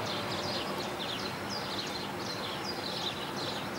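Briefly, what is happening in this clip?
Many small birds chirping in quick, short high notes all through, over a steady low background hum.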